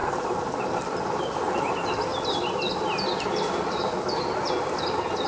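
Great tit calling: a quick series of short, high notes, each sliding down in pitch, about three a second, starting a second or so in and stopping near the end. A steady low hum of background noise lies under it.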